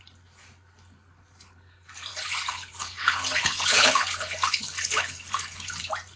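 Water running and splashing, with small clatters, starting about one and a half seconds in and easing off near the end; it splashes enough to soak clothing.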